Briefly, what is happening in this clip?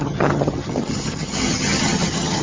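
Rally-raid 4x4 car's engine running hard as it drives past close by.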